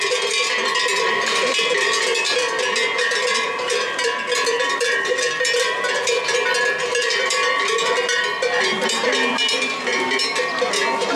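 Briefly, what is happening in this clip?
Many cowbells hung on the leather collars of a penned herd of cows clanking and ringing continuously as the cattle move about, a dense jangle of overlapping strikes.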